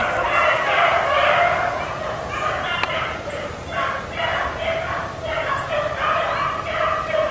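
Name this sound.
beagle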